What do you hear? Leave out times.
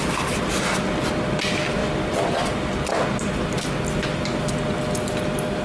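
Handling noises: scattered clicks and light knocks as a canvas watch pouch and small wooden boxes are moved about.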